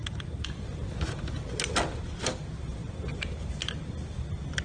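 About a dozen light, irregular clicks and taps as the parts of a Predator generator's disassembled carburetor are handled: the metal body, float and jet knock against each other and against fingers. The loudest clicks come about two seconds in.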